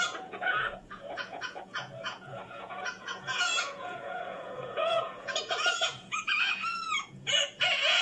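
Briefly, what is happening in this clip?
A flock of chickens clucking and squawking.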